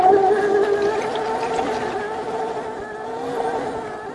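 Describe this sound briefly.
Oset 24R electric trials bike's motor whining as it climbs a hill, its pitch wavering, dipping and rising again with speed.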